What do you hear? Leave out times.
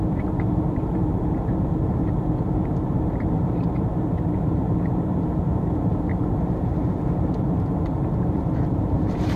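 Steady low hum of a parked car idling, heard inside the cabin.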